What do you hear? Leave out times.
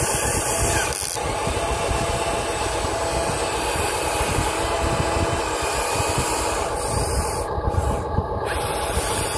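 Remote-control excavator running, with a steady mechanical hum from its motors and gears as it digs and swings its arm.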